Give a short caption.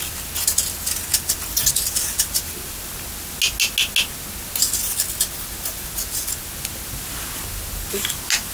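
A small metal spatula scraping and chipping pressed eyeshadow out of plastic compacts: short, sharp scratches and clicks, in quick runs of four or five strokes at a time with single clicks between.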